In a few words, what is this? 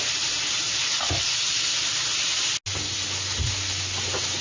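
frying pan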